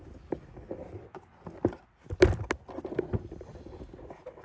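Irregular light clicks and taps of a small plastic electrical connector being handled, with one sharper knock about halfway through.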